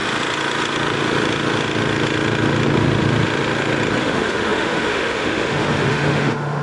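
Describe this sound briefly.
Gas engine of a two-stage snowblower running steadily under load as it clears and throws snow.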